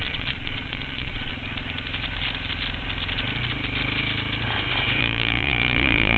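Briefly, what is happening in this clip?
Polaris Outlaw 525 quad's single-cylinder engine, heard from the rider's helmet.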